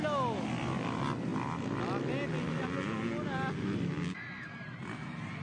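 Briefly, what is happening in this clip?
Several motocross dirt-bike engines revving and racing together, their pitch rising and falling as the riders accelerate and shift.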